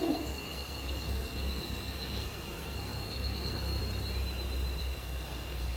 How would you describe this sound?
Soundscapes > Nature
Howler monkey howling in the evening jungle
A howler monkey is calling in the evening jungle near Monteverde in Costa Rica. Some birds are singing, cicadas are chirping, and the wind is rustling through the trees. Recorded with an iPhone 12 Pro.